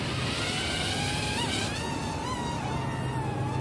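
Hubsan X4 H107D+ micro quadcopter's four small brushed motors and propellers spinning up into a high whine as it lifts off, the pitch rising through the first second or so and then wavering up and down as it hovers and moves.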